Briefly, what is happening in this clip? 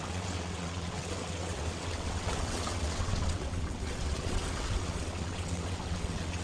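Wind buffeting the microphone and sea waves washing on shoreline rocks, with a steady low hum underneath.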